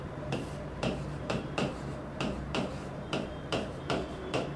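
Stylus tips tapping and clicking on the glass screen of an interactive display while handwriting is written, a quick uneven run of light ticks, about three a second.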